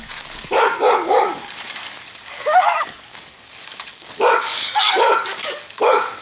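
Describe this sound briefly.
A dog barking in short bursts, several times over.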